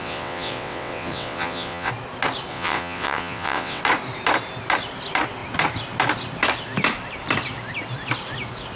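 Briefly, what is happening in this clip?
Small hammers knocking on wooden blocks.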